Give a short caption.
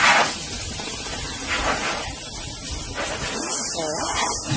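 Lions growling and snarling over a buffalo kill.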